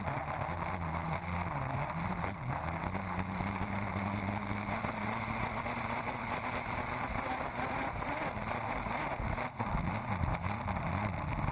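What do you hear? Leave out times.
Race boat's engine running hard at speed under a loud, continuous rush of water spray and wind at the stern.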